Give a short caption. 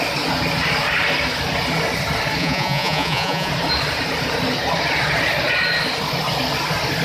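Steady running noise of an Okuma machine tool and its drive cabinet: a low hum under a hiss.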